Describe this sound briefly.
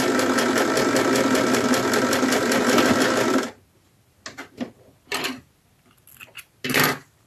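Electric household sewing machine stitching cotton patchwork pieces at a steady speed.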